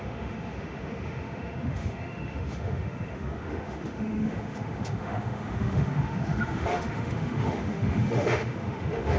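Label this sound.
footsteps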